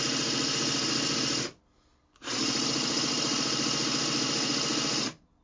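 Electric drill running, turning the crankshaft of a coupled pair of model oscillating-cylinder steam engines to bed them in; the engines turn over smoothly with no sign of trouble. It runs steadily, stops sharply just under one and a half seconds in, starts again about half a second later and stops again near the end.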